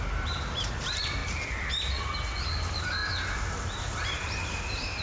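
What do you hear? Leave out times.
Several birds chirping and calling, short notes that rise and fall and overlap one another, over a steady low rumble.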